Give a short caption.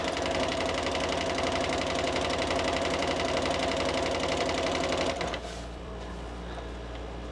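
Electric home sewing machine running a line of straight stitching through layered sling fabric at a steady speed.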